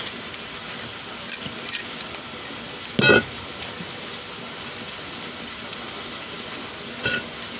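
A few light clinks and taps, the loudest a short ringing clink about three seconds in, over a faint steady sizzle of masala frying in oil.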